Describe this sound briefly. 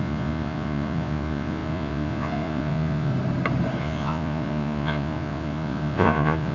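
A knife scrapes chopped garlic off a wooden cutting board into a nonstick wok.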